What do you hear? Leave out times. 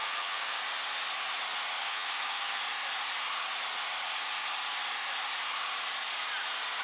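Boat generator engine running steadily, a constant drone with a steady hum.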